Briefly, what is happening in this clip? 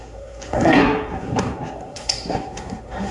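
Tesla Model 3's plastic front inner fender liner being pushed and worked into the wheel arch by hand.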